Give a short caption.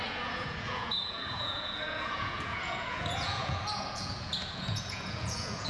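Basketballs bouncing on a hardwood gym floor during play, echoing in a large hall, under a steady mix of indistinct players' and spectators' voices. A few short high-pitched squeaks come through now and then.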